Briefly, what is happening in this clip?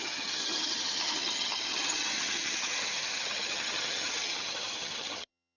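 Battery-powered TOMY Trackmaster toy trains running on plastic track, their small electric motors and gears giving a steady whirring noise.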